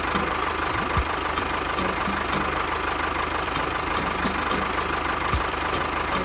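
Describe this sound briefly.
Small motor of a toy tractor running steadily under load as it tows on a chain, a constant engine-like drone with a steady whine.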